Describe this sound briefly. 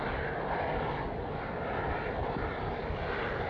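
Air Tractor AT-802's Pratt & Whitney PT6A turboprop engine and propeller running. The sound grows louder as the plane comes close.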